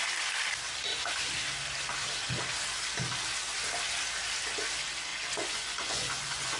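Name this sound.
frying meat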